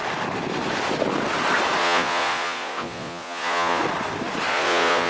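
Small waves washing up the sand at the shoreline, the surf swelling twice.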